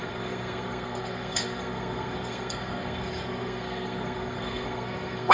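An African grey parrot gives one brief, sharp chirp that sweeps quickly upward in pitch about five and a half seconds in. Before it come a few faint clicks over a steady low hum.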